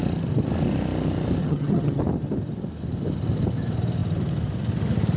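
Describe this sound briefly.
Motorcycle engine running while riding, a steady low drone, with wind rushing over the microphone.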